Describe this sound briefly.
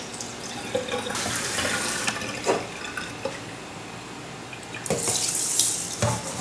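Kitchen tap running into a stainless steel sink while rice is rinsed in a rice cooker's inner pot.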